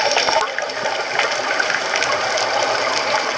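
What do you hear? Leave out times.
Underwater water noise typical of a scuba diver filming: a steady bubbly gurgle and hiss, swelling into louder bubbling a few times, as from exhaled regulator bubbles.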